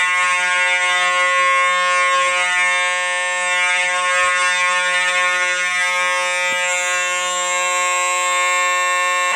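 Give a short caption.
Simplex 4903 electromechanical fire alarm horns sounding continuously, a loud, steady blare with no pulsing: the continuous general-alarm signal from the fire alarm panel.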